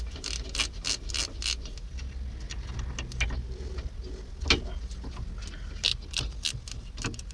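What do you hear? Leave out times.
Socket ratchet clicking in quick runs as a 10 mm socket is turned on a fitting at a Ford Transit's rear brake caliper, over a steady low rumble.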